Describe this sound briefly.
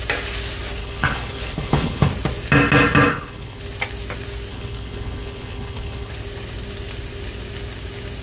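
Diced vegetables and fresh tomatoes sizzling in a stainless steel sauté pan as they are stirred, the spoon knocking against the pan now and then.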